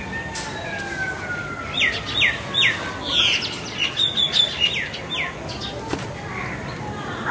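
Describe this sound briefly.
Birds chirping and chattering in short bursts.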